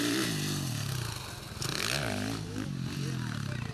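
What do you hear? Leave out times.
Enduro motorcycle engine revving up and falling back again and again.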